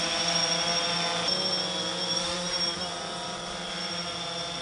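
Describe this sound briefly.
DJI Phantom 3 Standard quadcopter's motors and propellers whining steadily in flight, with the pitch sagging and recovering slightly a few times as it is flown.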